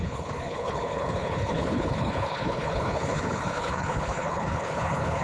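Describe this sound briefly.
Cummins ISX15 diesel engine of a Kenworth T800 log truck pulling away and driving off, the revs rising and falling several times.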